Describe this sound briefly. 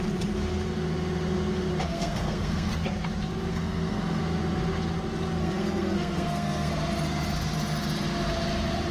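Cat 305.5E mini excavator's diesel engine running steadily under load, heard from the operator's seat.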